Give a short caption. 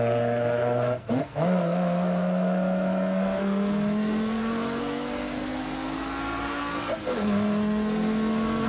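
Engine fitted with individual throttle bodies, heard right at its intake velocity stacks as it is held at steady revs.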